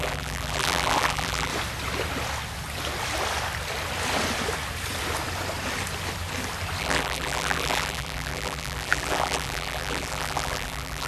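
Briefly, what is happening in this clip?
Waves washing on a shore.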